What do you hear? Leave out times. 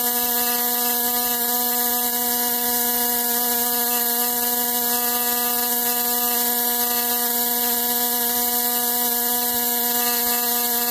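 Pneumatic air scribe running steadily: a constant high buzz with a hiss of air as its vibrating stylus chips shale away from a fossil leaf.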